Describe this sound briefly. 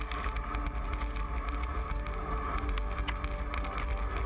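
Wind buffeting a bicycle-mounted action camera's microphone while riding a road bike at speed, mixed with a steady tyre and road hum and small rattles from the bike.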